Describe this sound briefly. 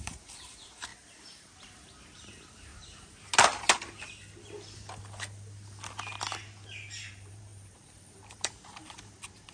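Plastic toy vehicles being handled: scattered clicks and rattles.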